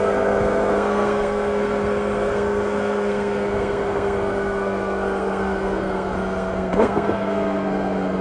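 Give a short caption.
Kawasaki Ninja 1000SX's inline-four engine through a full Akrapovic header-and-silencer exhaust with the dB killer fitted, heard from the rider's seat.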